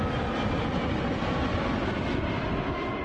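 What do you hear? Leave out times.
Jet airliner passing close by: a loud engine roar with whining tones that slide down in pitch as it goes past.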